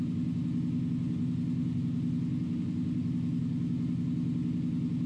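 Eight-cylinder car engine running on LPG, fast-idling steadily at around 1300 RPM during its cold-start warm-up. The mixture is a little rich.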